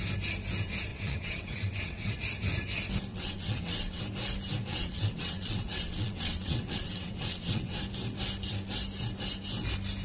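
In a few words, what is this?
wire brush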